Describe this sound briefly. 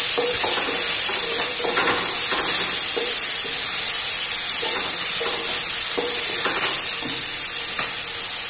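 Chopped onion and a bay leaf sizzling in hot oil in a pan, stirred with a wooden spatula that scrapes and taps against the pan now and then.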